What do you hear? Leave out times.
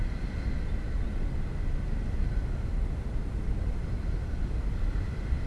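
Honda CB150R's 150 cc single-cylinder engine running on the move through traffic, heard as a steady low rumble mixed with wind buffeting on an action camera's microphone.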